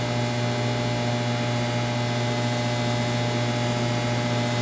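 Steady low electrical mains hum with a faint hiss behind it, unchanging throughout.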